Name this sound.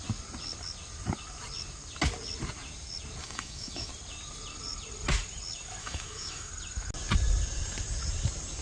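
digging tool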